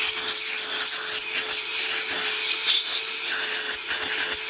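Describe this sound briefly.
Bosch 18-volt cordless wet/dry vacuum running with a steady whine.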